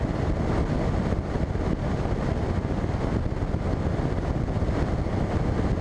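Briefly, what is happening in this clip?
Phoenix bass boat running across open water: a steady, loud rush of wind on the microphone mixed with outboard motor and hull noise.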